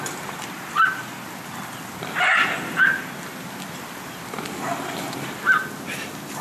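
A dog barking in short, scattered barks, about six in all, the loudest about two and a half seconds in.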